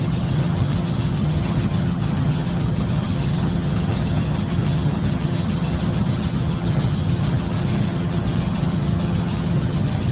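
Steady mechanical noise: a low hum under an even hiss.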